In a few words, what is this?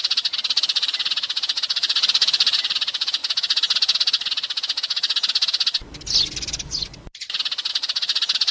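sparrow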